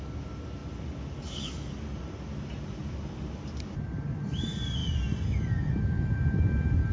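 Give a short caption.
Double-deck electric passenger train approaching and running along the platform.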